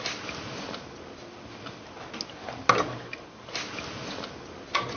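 A few light taps and clicks of a serving spoon against a steel pot and ceramic bowls as risotto is spooned out, with quiet room tone between them.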